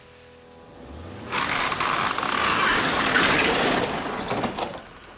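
An old wooden shed with a sheet-metal roof being pulled down by a pickup truck: a low engine rumble, then from about a second and a half in a loud crash of cracking timber and the metal roof coming down, lasting about three seconds with a few last cracks before it dies away.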